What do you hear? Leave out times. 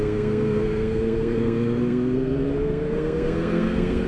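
Inline-four superbike engine heard from the rider's seat, pulling up through the gears: its note climbs and drops back at each of several upshifts.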